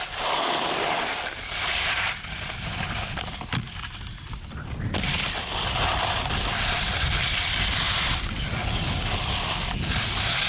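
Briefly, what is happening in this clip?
RVL8 Blunt XL skiboards hissing and scraping over groomed snow through a run of carved turns, with wind rushing over the pole-mounted camera's microphone; the noise swells and dips with each turn.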